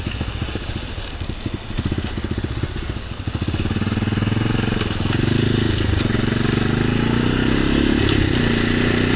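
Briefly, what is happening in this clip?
Honda utility ATV's single-cylinder four-stroke engine running under way.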